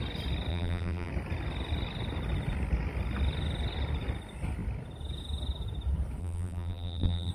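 A small animal repeating a high, buzzy trill, five times, each about a second long and about a second and a half apart. It sits over a louder low rumbling noise.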